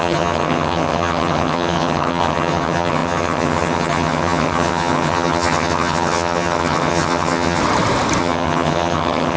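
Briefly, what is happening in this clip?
Mountain stream rushing steadily over stones, with a few light clicks and taps close by.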